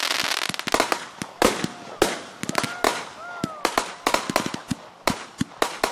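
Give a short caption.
Aerial fireworks in a grand finale barrage.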